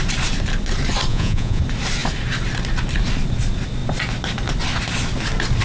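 Glossy pages of a K-pop album photobook being flipped by hand: an irregular string of short, crisp papery flicks and rustles.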